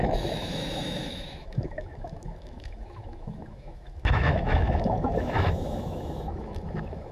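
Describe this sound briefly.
Scuba diver breathing through a regulator underwater.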